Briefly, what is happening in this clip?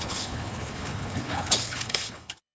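Mussel omelette (hoy tod) frying on a street-stall pan.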